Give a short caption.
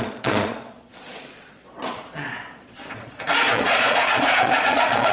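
A bare hacksaw blade, worked by hand in the gap under a plywood countertop, sawing through the nails that hold it to the cabinet face frame.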